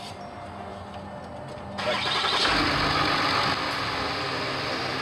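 A Ram 2500's 6.7 L Cummins inline-six turbodiesel starts about one and a half seconds in. It surges briefly, then settles into a steady idle, warming the transmission so its fluid level can be checked.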